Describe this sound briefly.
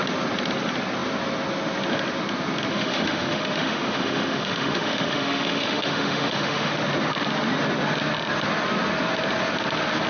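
Interior running noise of a 115-series electric train.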